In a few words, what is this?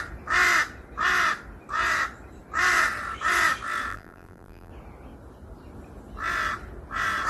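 crow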